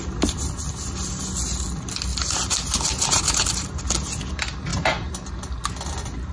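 Foil Sazón Goya seasoning packet crinkling and being shaken out over a pot, with a quick run of sharp crackles from about two seconds in to about four and a half.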